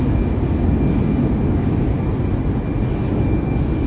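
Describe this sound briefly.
Steady low rumble of outdoor background noise, with a faint steady high-pitched tone over it.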